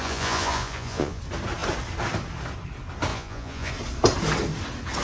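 Rustling of gear and bag fabric as a backpack is rummaged through by hand, with a few light knocks along the way.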